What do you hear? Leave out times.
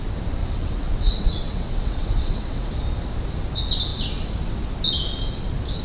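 Garden songbirds calling and singing in short chirps and brief phrases, scattered throughout, over a low background rumble.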